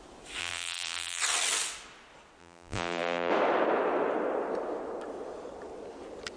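Tropic Fireworks Circoblitz TR 2 firework going off: a loud hissing rush of the launch lasting about a second and a half, then, about two and a half seconds in, one sharp bang of the burst with a long rumbling echo that fades over several seconds, with a few small pops near the end.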